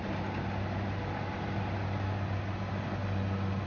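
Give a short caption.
Kubota DC-70 rice combine harvester's diesel engine running steadily under load as it harvests.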